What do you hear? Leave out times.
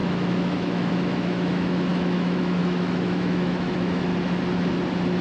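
Loud, steady ship's engine-room noise from the running auxiliary diesel engines: a constant din with a steady low hum underneath.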